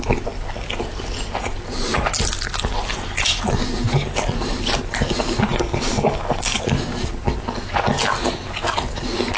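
Close-miked biting and chewing of a turkey cheeseburger in a soft bun dipped in red sauce: a steady string of short mouth clicks and chews, the sharpest about three and a half seconds in.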